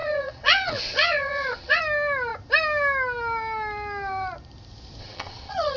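Puppy whining and crying to be let in: a series of high, pitched cries, each sliding down in pitch, the first few short and quick, then longer drawn-out cries.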